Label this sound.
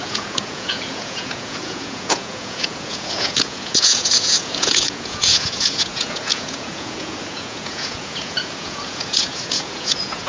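handling noise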